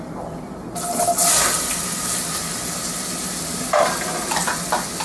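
Chopped onion tipped into hot oil with cumin seeds and turmeric, starting to sizzle loudly about half a second in, then frying steadily. A spoon stirs the onion with a few sharp taps against the steel pot.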